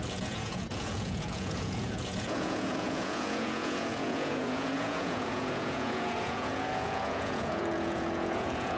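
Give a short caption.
Two nitrous drag-racing street cars running hard at the starting line.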